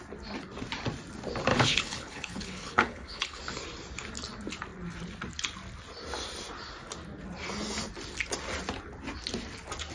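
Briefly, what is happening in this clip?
Close-miked eating by two people: wet chewing and lip-smacking, with many short sharp mouth clicks.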